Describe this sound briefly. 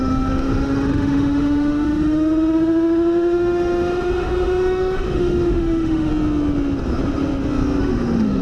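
Yamaha R6's 600 cc inline-four engine at high revs under a rider on track, with wind rushing over the bike.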